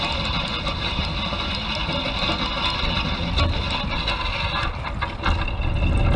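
Fishing reel being cranked, a steady whirring whine as line is wound in with a small rainbow trout on, stopping about five seconds in. A low rumble of wind on the microphone runs underneath and grows louder near the end.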